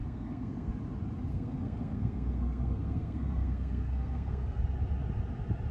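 Car in motion heard from inside its cabin: a steady low rumble of engine and road noise.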